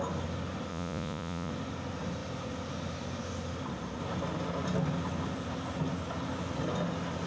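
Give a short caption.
Hyundai crawler excavator's diesel engine running steadily under working load, with scattered knocks and scrapes of stones as the bucket works a rock pile.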